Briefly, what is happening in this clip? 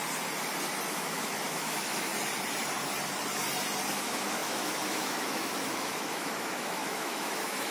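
Distant multi-lane highway traffic heard from high above: a steady, even rush of noise with no single vehicle standing out.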